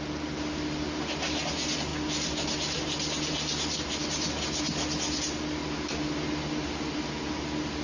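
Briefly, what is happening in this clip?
A steady mechanical hum, like a shop fan running.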